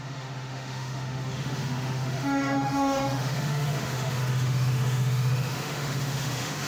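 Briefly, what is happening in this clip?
WDP4D diesel-electric locomotive with a two-stroke EMD engine running through a station at speed, its engine drone growing louder as it nears.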